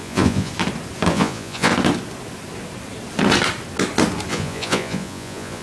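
A cat's paws scrabbling and pouncing on a fabric bedspread while chasing a laser dot: a string of irregular scuffs, rustles and light thumps, busiest in the second half.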